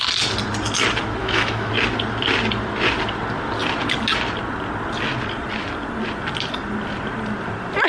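A person biting into and chewing potato crisps, with an irregular run of dry crunches.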